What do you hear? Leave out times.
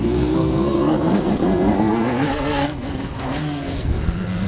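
Suzuki RM 125 two-stroke motocross engine under hard riding: the pitch climbs as the throttle opens and drops sharply when it closes, several times over, with a fast wavering in the note.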